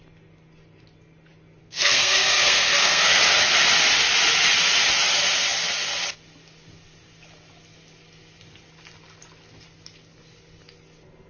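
Blended pepper and tomato purée poured into hot oil in a pot: a loud sizzle that starts suddenly about one and a half seconds in and stops abruptly some four seconds later. Faint scattered crackles follow as the sauce fries.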